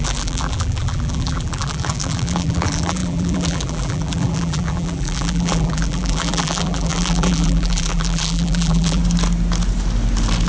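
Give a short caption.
Budgerigar crinkling and popping bubble wrap, a faint run of irregular small pops and crackles.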